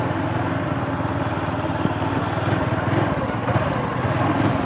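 Motorcycle engine running steadily at low speed, heard from the rider's own bike on a rough muddy track.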